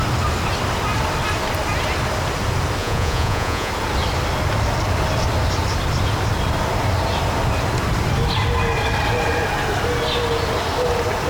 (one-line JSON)
{"title": "Wil, Switzerland - Afternoon relaxing with chickens and passing trains", "date": "2012-05-19 17:24:00", "description": "Awaiting soundcheck at Gare de Lion, Wil, Switzerland. Recorded on an Audio Technica AT815ST with a m>s setting and later reconnected with Waves S1 Imager plugin.", "latitude": "47.46", "longitude": "9.03", "altitude": "567", "timezone": "Europe/Zurich"}